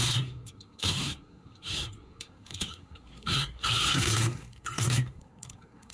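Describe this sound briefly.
Milwaukee Fuel cordless driver running in short, irregular bursts as it drives self-tapping screws through an aluminium solar mounting rail into the steel under the roof tiles.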